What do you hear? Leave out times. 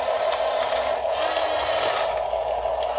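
Huina 1569 RC bulldozer's electric drive motors and plastic gearboxes whining steadily as it drives and turns on its tracks, with rattling and scraping.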